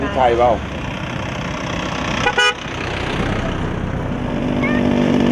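A vehicle horn gives two quick toots about two and a half seconds in, after a few words of talk. Near the end a vehicle engine's steady hum comes up and grows louder.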